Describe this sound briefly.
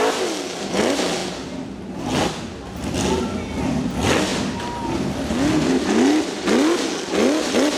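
Rock bouncer's engine revved hard again and again as the buggy claws up a rocky hill.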